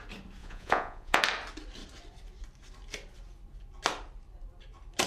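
Small objects clicking and knocking on a wooden workbench, four sharp strokes in all, one with a short scratchy hiss after it. Near the end a match or lighter is struck to light a small brass lamp used to make soot.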